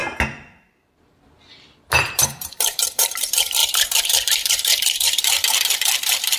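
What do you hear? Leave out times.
Spring whisk beating egg white in a glass bowl over a pot of hot water.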